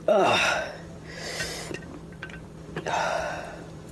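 A woman's loud gasp falling in pitch, followed by two hissing breaths through the mouth: a reaction to the burn of very spicy sauce.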